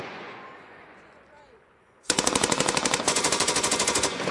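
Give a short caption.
M240 7.62 mm belt-fed machine guns firing bursts, several guns along the firing line.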